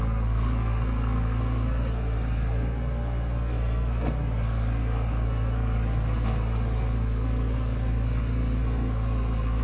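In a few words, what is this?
excavator engine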